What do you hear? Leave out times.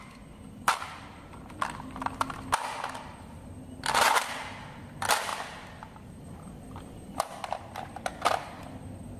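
A plastic toy garbage truck being handled: its dump bin and plastic parts clicking and knocking, with marbles rattling about inside it in a few longer clatters.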